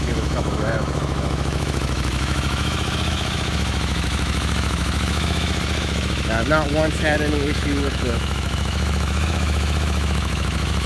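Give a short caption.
KTM 890 Duke R's parallel-twin engine on a cold start.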